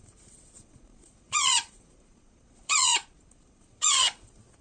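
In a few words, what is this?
parakeet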